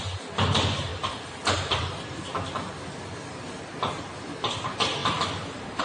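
Chalk tapping and scraping on a blackboard as a line of text is written: irregular short taps, a couple to three each second.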